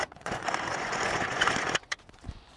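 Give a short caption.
Metal scraping on metal in two long stretches.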